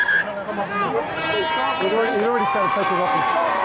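A referee's whistle blown in a short, broken blast at the very start, signalling the penalty, followed by field-level voices of players and crowd.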